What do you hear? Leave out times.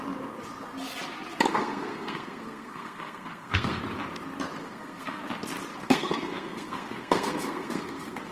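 Tennis balls being hit with rackets and bouncing on the court: a string of sharp, irregular pops and knocks.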